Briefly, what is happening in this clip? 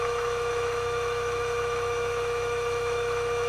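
Motor of a diver propulsion vehicle (underwater scooter), recorded underwater, running with a steady whine.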